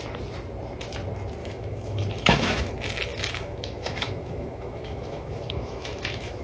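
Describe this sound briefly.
Soft rustling and crinkling as a cat paws and bites a small hedgehog toy filled with silvervine and catnip.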